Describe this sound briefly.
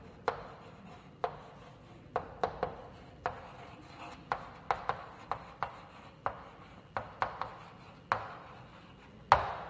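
Chalk writing on a blackboard.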